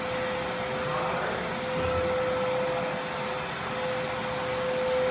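A machine running steadily: an even whirring noise with a constant hum at one pitch.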